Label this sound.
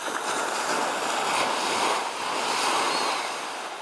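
waves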